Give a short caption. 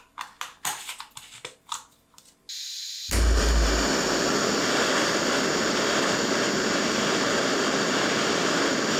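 A few small clicks and taps.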